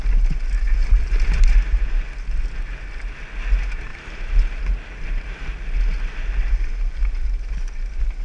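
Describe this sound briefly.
Downhill mountain bike descending a rocky trail, heard from a helmet-mounted camera: uneven wind rumble on the microphone over the rattle and crunch of tyres and frame on loose stone.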